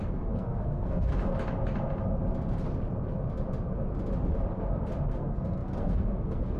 Standseilbahn, Degerloch, Stuttgart - cable car driving down-hill